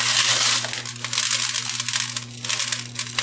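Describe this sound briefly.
Tiny decorative rocks poured from a plastic bag onto a glue-coated glass jar, a dense continuous rattle and patter of small stones spilling onto a plastic tray, with a few brief lulls.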